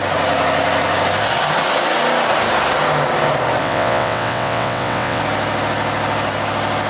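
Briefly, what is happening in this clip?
Race-built 462 cubic inch Pontiac V8 with three two-barrel carburetors running on an engine dyno.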